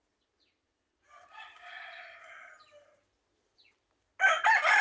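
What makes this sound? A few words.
rooster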